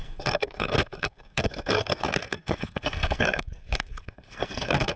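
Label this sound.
water splashing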